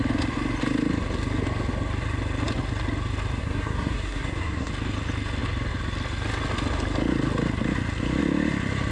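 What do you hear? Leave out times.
Enduro motorcycle engine running as it is ridden, the revs rising and falling throughout.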